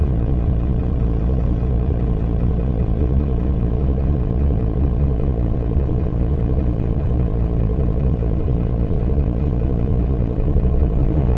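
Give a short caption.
City bus heard from inside the cabin, its engine idling steadily with a low hum.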